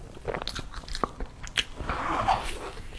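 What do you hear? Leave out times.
Close-up eating sounds of a person biting into and chewing a large slice of chocolate sponge cake: many small moist clicks and mouth noises throughout. A steady low hum runs underneath.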